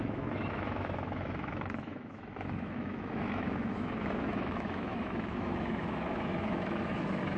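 Large Marine Corps helicopter flying overhead, its rotor beating steadily and loudly.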